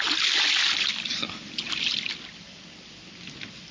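Water splashing and sloshing from a hooked carp being netted at the surface: one loud splash that lasts about a second, followed by a few smaller splashes.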